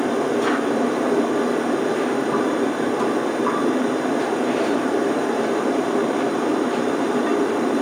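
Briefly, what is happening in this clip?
Steady roar of a propane gas forge burning.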